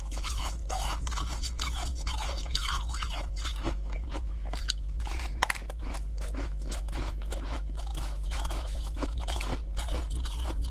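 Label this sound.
ice chewing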